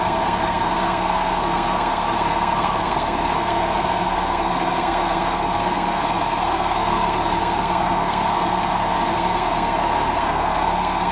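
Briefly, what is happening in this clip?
Loud, steady machine drone from spray-painting equipment running without a break, with a strong mid-pitched hum over a constant hiss.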